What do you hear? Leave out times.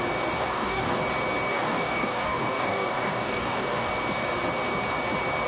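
Corded electric dog-grooming clippers running steadily, a continuous motor whir with a steady high whine, while trimming a Yorkie's coat.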